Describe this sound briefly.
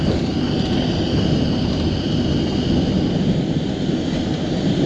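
Boeing 777 jet engines at takeoff power heard from inside the cabin through the takeoff roll, lift-off and climb.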